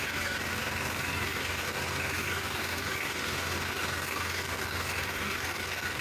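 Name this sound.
tractor engine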